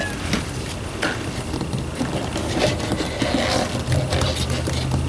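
Small scrapes and ticks of a wooden stir stick against a can and wet two-part expanding foam while the foam is poured and spread, with one louder knock near the end.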